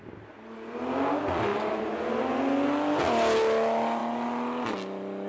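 Toyota Supra's BMW B58 turbocharged inline-six accelerating hard, its pitch climbing, falling sharply at an upshift about three seconds in, climbing again and dropping at a second upshift near the end.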